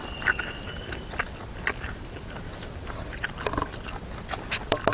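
A person eating close to the microphone: soft chewing and crunching with scattered small clicks of a spoon and food containers. Near the end come two sharp clicks close together, the loudest sounds.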